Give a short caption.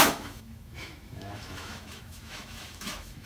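A few light knocks from movement on a padded table.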